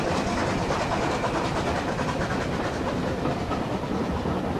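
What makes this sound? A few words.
steam train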